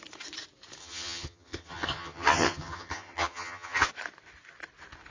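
Crackling plastic and cardboard packaging of an H7 halogen headlamp bulb being handled and opened, a string of irregular clicks and short rustles.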